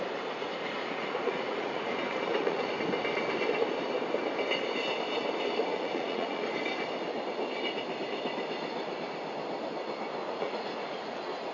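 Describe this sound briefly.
Container freight train hauled by an EF510 electric locomotive passing.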